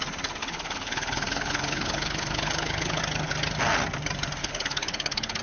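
1919 Fordson tractor's four-cylinder side-valve engine running with a rapid, even firing beat as the tractor drives off on its steel wheels. A short louder burst of noise comes about three and a half seconds in.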